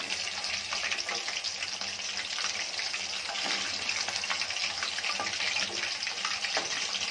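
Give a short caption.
Chicken 65 pieces deep-frying in hot oil in a steel kadai.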